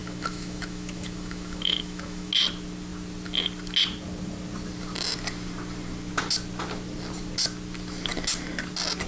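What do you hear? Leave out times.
Scattered light clicks and scratchy taps of hands splattering fountain-pen ink onto a notebook page, over a faint steady low hum.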